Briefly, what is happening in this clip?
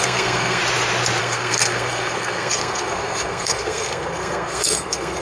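A few light, scattered clicks and taps from handling an opened airsoft PPSh-41 electric gun, over a steady hiss.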